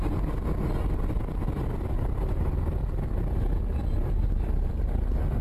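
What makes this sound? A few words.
car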